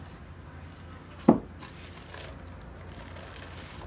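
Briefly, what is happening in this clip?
Plastic packaging crinkling and rustling as it is handled, with several sharp knocks against a styrofoam packing box.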